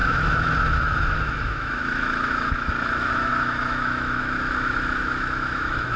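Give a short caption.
Sport quad (ATV) engine running under throttle while riding, mixed with wind rush. The engine note shifts up and down with the throttle.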